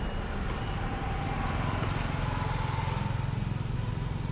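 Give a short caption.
Riding a motorcycle in city traffic: a steady low rumble of wind on the microphone, engine and road noise, with the surrounding traffic passing.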